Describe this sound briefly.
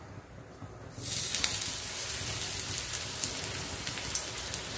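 Semolina-and-rice-flour-coated fish slices sizzling in hot oil on a non-stick tawa.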